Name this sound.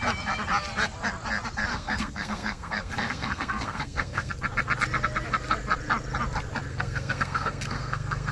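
duck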